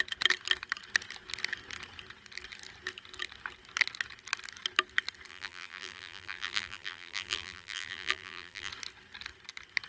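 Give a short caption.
Rain hitting close to the microphone: a dense, irregular crackle of small clicks that goes on throughout.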